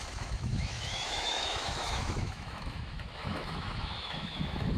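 Small brushed electric motor and gearing of a 1:18 DEERC 9300 RC truck running with its speed governor unlocked, a high whine coming up about a second in and again near the end, over tyre and wind rumble on the microphone.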